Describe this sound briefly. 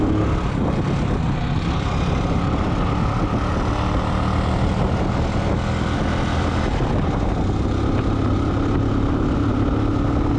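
A vehicle engine running while driving along, with road noise.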